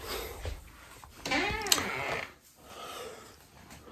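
A single faint, drawn-out whining cry, about a second long, that rises and then falls in pitch.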